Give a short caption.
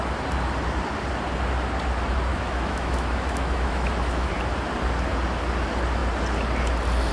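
River water running fast and shallow over a stony bed, a steady rushing with a deep, steady rumble underneath.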